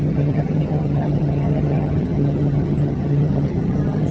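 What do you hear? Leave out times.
Steady low engine rumble with a faint steady high whine, heard from behind glass, with indistinct voices in the background.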